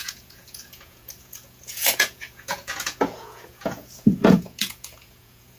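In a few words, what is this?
cable handling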